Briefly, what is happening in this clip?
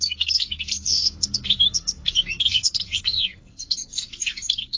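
European goldfinch singing.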